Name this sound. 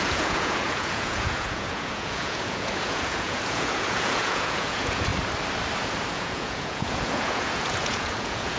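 waves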